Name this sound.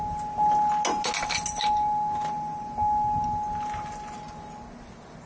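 truck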